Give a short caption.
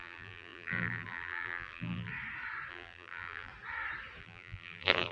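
Crows cawing.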